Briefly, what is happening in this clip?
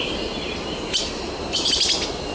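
Several birds chirping and whistling, with short sharp calls and a few falling whistles scattered throughout.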